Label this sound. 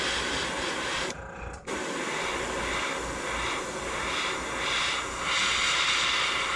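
airbrush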